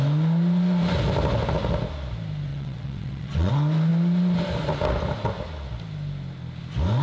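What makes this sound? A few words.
car exhaust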